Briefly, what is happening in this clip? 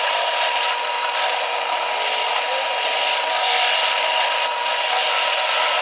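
Benchtop drill press running with a wire wheel brush in its chuck, scrubbing rust off a steel ball-peen hammer head pressed against it: a continuous scratchy rasp over a steady motor whine.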